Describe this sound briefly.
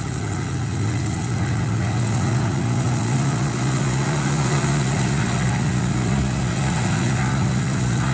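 Cessna U206G Stationair's single piston engine and propeller running at low taxi power.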